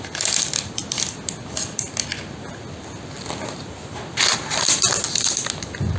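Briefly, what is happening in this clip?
Silicone spatula spreading thick cake batter in a parchment-lined baking tray.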